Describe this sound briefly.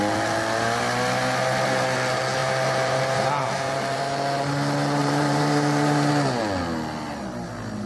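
Electric mixer motor spinning a pump used as a generator.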